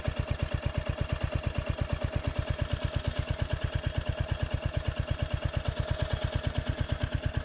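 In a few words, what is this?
motorcycle engine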